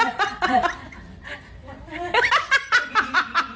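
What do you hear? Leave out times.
A person laughing in two bouts of quick, rhythmic pulses.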